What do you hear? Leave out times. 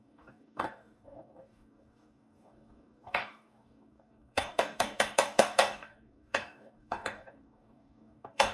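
Hammer tapping a bearing driver to drive a small bearing into its bore in a heated aluminium Honda TRX250R crankcase half, with sharp metallic clinks. A few single taps come first.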